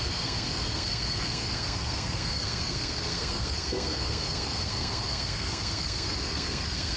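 Late-summer insect chorus: a steady, high-pitched drone that holds one pitch without a break, over a low steady rumble.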